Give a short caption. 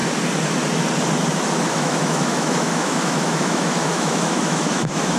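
Steady hiss of aquarium aeration and water circulation: air bubbling up from an airstone through a large tank.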